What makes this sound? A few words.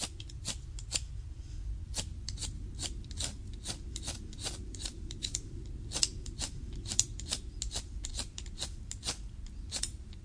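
fire starter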